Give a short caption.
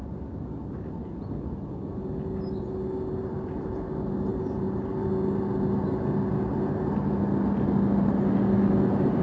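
Diesel engine of a loaded inland cargo barge running as the vessel passes below.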